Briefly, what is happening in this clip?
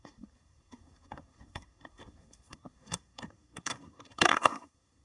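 Screwdriver working out a screw in the scooter's plastic battery-compartment cover.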